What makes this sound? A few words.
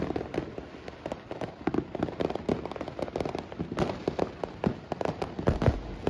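fireworks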